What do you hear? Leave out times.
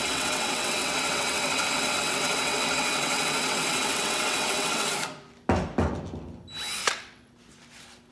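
A cordless drill bores into the steel shock mount bracket on a car frame rail.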